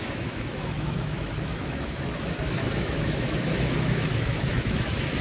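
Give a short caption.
Steady low rumble of a car driving slowly along a street, engine and tyre noise, with passing motorbikes.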